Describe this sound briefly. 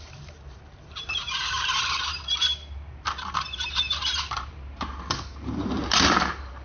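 Toy packaging being handled and opened: several bursts of crinkling and rustling.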